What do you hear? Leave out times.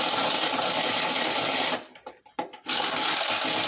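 Hand-cranked rotary egg beater whirring and rattling as its blades whip eggs in a glass bowl.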